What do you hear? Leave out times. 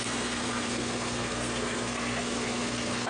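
Plantain slices frying in hot grapeseed oil: a steady sizzle with small crackles, over a steady low hum.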